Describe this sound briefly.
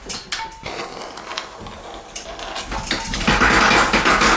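Steel taping knife scraping along a ceiling joint, pushing wet gypsum compound out from under fleece tape to embed it: a run of soft scrapes and small taps.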